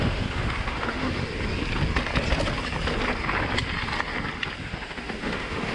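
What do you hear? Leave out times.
Santa Cruz Megatower mountain bike descending a rough trail at speed: tyres crunching over rocks and dirt, with constant chain and frame rattle and many short knocks. Wind buffets the helmet or chest camera's microphone throughout.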